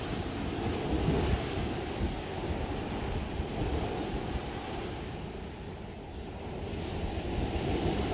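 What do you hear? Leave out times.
Small sea waves breaking and washing up a sandy beach.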